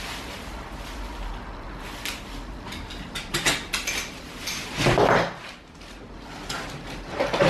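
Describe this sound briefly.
Packaging being handled during an unboxing: plastic and foil wrapping rustling and crinkling, cardboard scraping, and pushchair parts knocking against the box.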